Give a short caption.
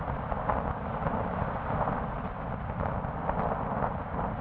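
Wind buffeting the microphone over road rumble from a vehicle moving along a multi-lane road, with small irregular knocks and bumps.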